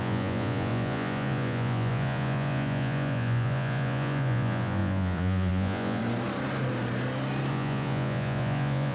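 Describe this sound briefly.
Land Rover Defender engine revving hard under load in deep mud.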